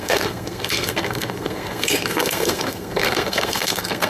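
Clear plastic zip-top bags crinkling and rustling as gloved hands handle them, in short scattered crackles.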